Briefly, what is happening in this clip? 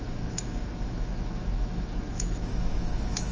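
Small scissors snipping deer hair on a hopper fly.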